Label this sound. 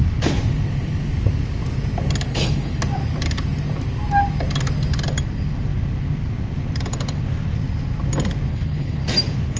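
ratchet wrench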